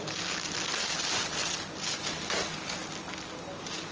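Clear plastic garment bag crinkling and rustling in irregular bursts as clothes are handled, quieter over the last second or so.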